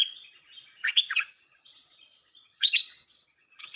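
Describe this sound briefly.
Merbah lekir bulbuls calling.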